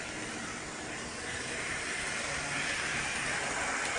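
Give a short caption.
HO-gauge model electric locomotives running on an oval of track, a faint steady hiss of motors and wheels on rail.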